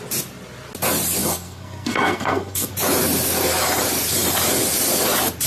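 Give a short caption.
A cordless drill driving screws into wood in a series of short whirring bursts, its pitch rising and falling with each.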